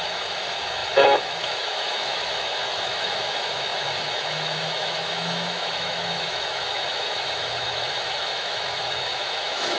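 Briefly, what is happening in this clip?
Steady hiss of radio static from a spirit box sweeping stations.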